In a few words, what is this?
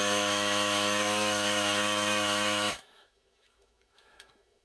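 desoldering gun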